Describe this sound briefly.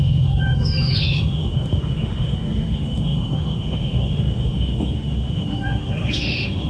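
Canada geese honking now and then, about five short calls spread through, over a steady high-pitched chorus and a low wind rumble.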